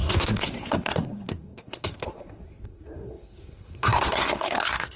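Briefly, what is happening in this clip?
Car tyre rolling over and crushing plastic objects, starting over a low engine rumble.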